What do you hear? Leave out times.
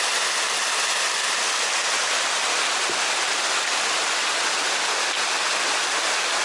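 Kiryu River water rushing and splashing steadily over a low concrete weir below the dam.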